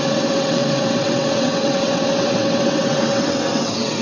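A small 2-peak-horsepower wet/dry shop vac running at full speed, a loud steady rush of air with a high motor whine, just after its motor has spun up.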